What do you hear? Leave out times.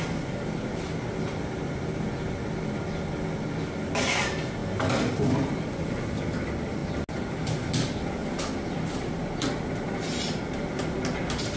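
Bakery working sounds: a steady mechanical hum with scattered clatters and knocks.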